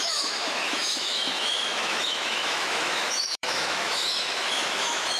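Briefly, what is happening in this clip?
Many birds chirping and squeaking over the steady rush of a waterfall.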